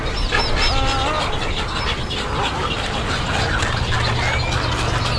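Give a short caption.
A mixed colony of nesting waterbirds (egrets, cormorants and roseate spoonbills) calling all at once: a dense, continuous tangle of overlapping croaks, squawks and chatter, with scattered short clicks.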